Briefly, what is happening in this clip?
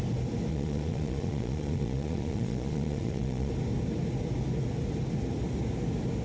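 Jet airliner cabin noise during the climb after takeoff: engines and rushing air make a steady, deep drone with a constant low hum underneath.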